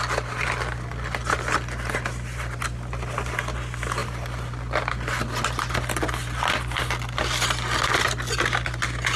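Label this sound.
paper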